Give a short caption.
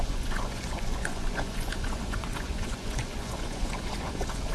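Badgers and red foxes chewing peanuts: a steady scatter of small crunches and clicks.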